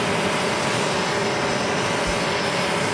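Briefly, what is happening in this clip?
Hand-held propane torch burning with a steady, loud hiss while heating cast aluminum for aluminum soldering.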